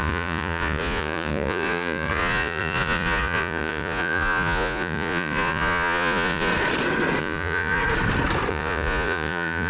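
Electric dirt bike (2023 KTM Freeride E-XC) riding a dirt trail: a steady whine from its electric motor and drivetrain that rises and falls gently with speed, over rumble from the trail and wind, with a few brief knocks from bumps.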